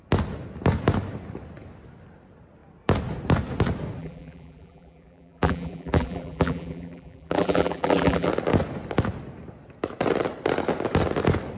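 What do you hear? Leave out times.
Aerial firework shells bursting overhead in rapid volleys of sharp bangs, each trailing off.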